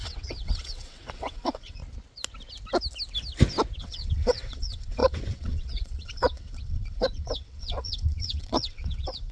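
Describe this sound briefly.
Chicks peeping in rapid, high, falling chirps, with a hen's short clucks among them.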